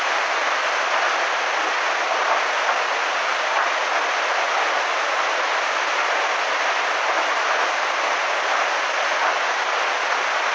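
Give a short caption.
Flash-flood torrent of muddy water rushing and churning, a steady, unbroken water noise.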